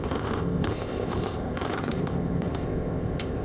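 Scattered light clicks and creaks in a car cabin, a few a second and irregular, over a steady low hum.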